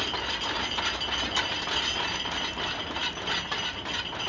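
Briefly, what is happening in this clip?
Antique Allis-Chalmers tractor engine running as the tractor goes by.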